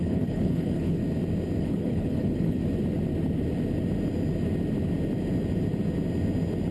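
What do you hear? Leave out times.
Helicopter engine and rotor noise heard from inside the cabin, loud and steady, with a faint steady whine above it.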